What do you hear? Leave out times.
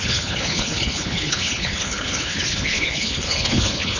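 Caged songbirds giving short, sharp, high chirps here and there over the steady background noise of a bird market.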